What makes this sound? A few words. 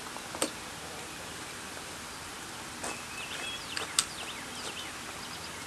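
animal call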